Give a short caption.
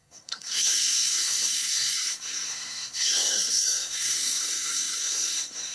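Small LEGO robot's electric drive motors whining as it drives across the mat.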